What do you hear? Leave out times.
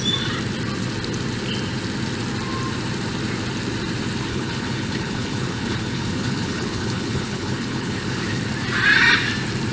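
Outdoor ambience.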